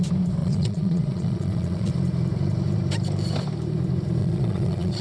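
Boat motor running steadily while the boat is under way, with a few sharp clicks over it.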